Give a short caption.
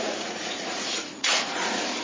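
A steady rushing noise that slowly fades as wet concrete pours from a mixer chute.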